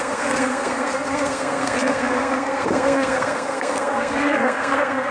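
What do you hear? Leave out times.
Many honey bees buzzing around an opened hive during a honey harvest: a steady, dense hum, with a few brief knocks.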